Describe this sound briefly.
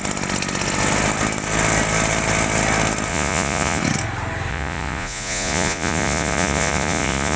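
Kioritz brush cutter's small two-stroke engine running.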